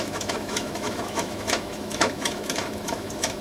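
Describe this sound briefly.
Irregular small metallic clicks and ticks of an Allen key against the heatbed's mounting screws as Nylock nuts are threaded and tightened onto them, over a steady hum.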